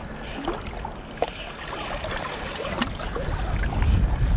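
Sea water lapping and trickling among shore rocks, with a low wind rumble on the microphone building in the second half.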